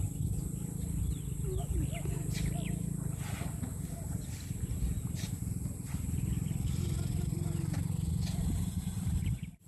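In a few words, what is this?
wind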